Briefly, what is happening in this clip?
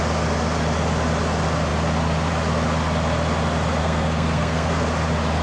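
Morane-Saulnier Rallye 880B light aircraft heard from inside the cabin in flight: its Continental O-200 four-cylinder engine and propeller droning steadily at an even power, with a broad rush of air over the cabin.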